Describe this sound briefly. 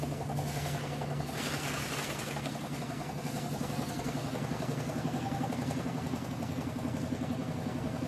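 Vacuum brick-bag packing machine running.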